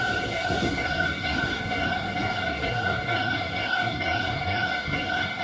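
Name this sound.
level crossing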